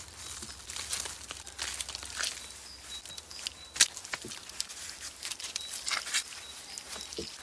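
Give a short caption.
Handling noise of building a log wall: a plastic sack rustling and moss being torn and packed between logs, with footsteps on soil.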